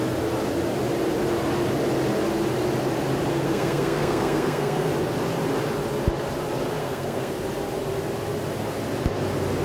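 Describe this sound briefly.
A pack of dirt late model race cars running laps on a dirt oval. Their engines make a steady drone that swells and fades slowly as the cars circle.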